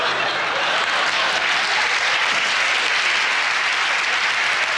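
Live theatre audience applauding steadily.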